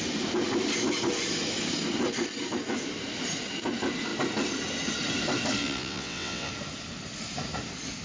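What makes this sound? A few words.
train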